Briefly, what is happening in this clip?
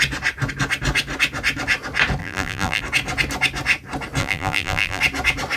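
A coin scraping the scratch-off coating from a scratchcard in rapid, repeated strokes.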